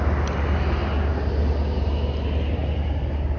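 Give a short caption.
Honda four-stroke outboard motor running steadily as a small boat moves across the river.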